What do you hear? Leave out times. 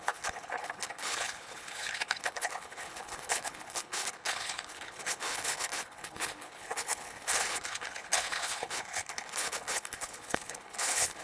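Knocks and scraping as grey PVC pipe pieces are handled and fitted together on wooden boards.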